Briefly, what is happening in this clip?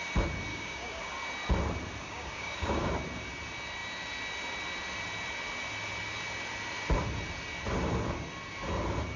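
Jet engine on a monster-truck fire engine running with a steady high whine.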